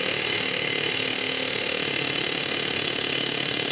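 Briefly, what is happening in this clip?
Pneumatic air hammer running continuously, its bit angled into a notch cut in a stripped axle/CV bolt head to drive the bolt round and loosen it. The sound is a loud, steady buzz with no breaks.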